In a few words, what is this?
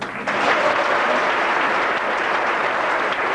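applause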